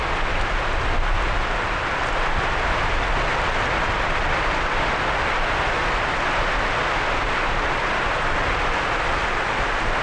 Soundscapes > Nature
Brown bears clamming at Silver Salmon Creek, Alaska
Coastal Brown Bears digging for clams at Silver Salmon Creek, Lake Clark National Park, Alaska
Beach, Seagulls, Waves, Coast, FieldRecording, Bears